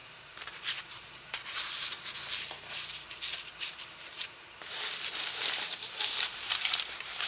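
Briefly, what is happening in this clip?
Paper and cardstock rustling and sliding as the pages of a handmade scrapbook folio are handled and a card is pulled out.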